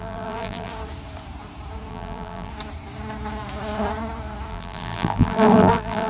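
Bumblebee buzzing in flight, a steady droning hum with a wavering pitch. It is a defensive bee trying to sting. Near the end the buzz swells sharply louder twice.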